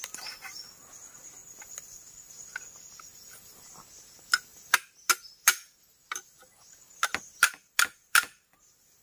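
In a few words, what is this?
bamboo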